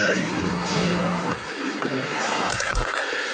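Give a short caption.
A faint, indistinct person's voice.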